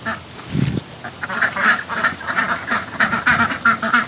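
Young ducks in a pen giving a rapid, irregular run of short calls.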